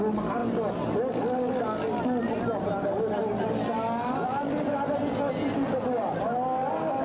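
Small engine of a 6–7 hp class ketinting longtail racing boat running flat out in a steady drone, with a man's voice talking loudly over it.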